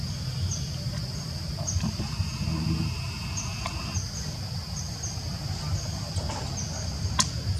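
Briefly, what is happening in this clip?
Outdoor insect chorus.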